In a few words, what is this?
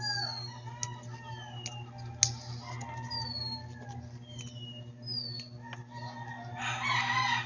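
rooster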